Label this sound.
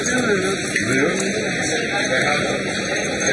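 voices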